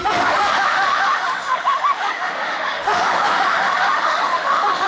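Laughter from many people at once, a steady crowd laugh of the kind used as a laugh track, swelling again about three seconds in.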